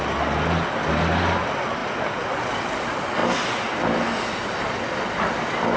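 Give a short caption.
Diesel engine of a 6x6 Tatra 813 trial truck running under heavy load as the truck crawls through deep mud and up a dirt mound.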